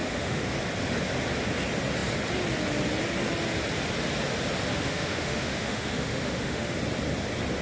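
Ocean surf: waves breaking and washing up a sand beach, a steady loud rush of water.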